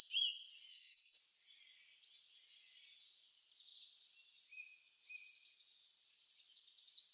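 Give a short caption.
Small birds chirping, with high, quick notes and rapid trills.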